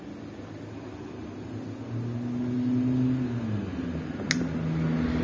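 A low motor hum that swells and then drops to a lower pitch partway through, with one sharp click near the end.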